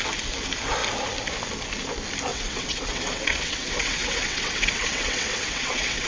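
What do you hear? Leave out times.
Giant Trance Advanced SX full-suspension mountain bike rolling along a gravel desert trail: knobby tyres crunching and crackling on loose grit, over a low rumble from air on the microphone.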